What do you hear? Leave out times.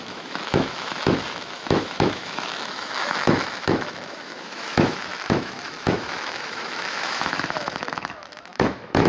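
Fireworks display.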